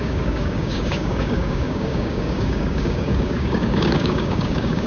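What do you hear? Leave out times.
Steady low rumble of busy city street ambience, with a few faint clicks and knocks.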